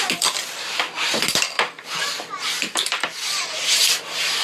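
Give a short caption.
Air hockey play: plastic pucks sliding over the table with a hiss and clacking sharply against the rails, mallets and plastic obstacles, many knocks in quick irregular succession.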